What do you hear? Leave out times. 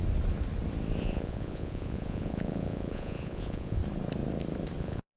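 Cats purring steadily and close up, a mother cat and her nursing kittens.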